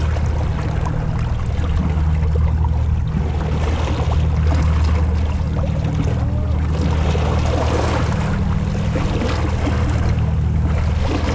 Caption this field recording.
Waves washing on the shore in Korcula island, Croatia, near the port.